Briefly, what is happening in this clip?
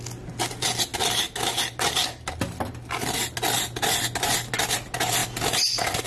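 Metal spoon scraping and scooping sofrito out of a plastic container into a ceramic bowl, in quick repeated strokes.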